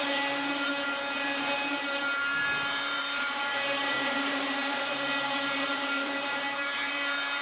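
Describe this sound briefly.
Fein Multimaster oscillating multi-tool with a triangular sanding pad running and sanding the edge of a laminate stair nosing, a steady motor whine.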